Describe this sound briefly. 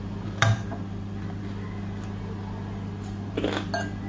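Metal fork clinking and scraping against a glass bowl in scattered taps.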